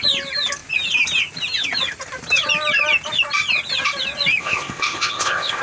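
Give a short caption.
A flock of two-month-old colour bird chickens clucking and cheeping continually, many short overlapping calls.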